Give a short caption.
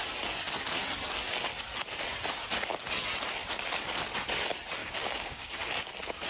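Footsteps crunching and crackling through a thick layer of dry fallen rubber-tree leaves.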